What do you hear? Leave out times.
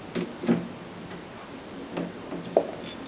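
Irregular light metallic clicks and taps as a small workpiece is fitted into a four-jaw lathe chuck and the jaws are worked with a chuck key.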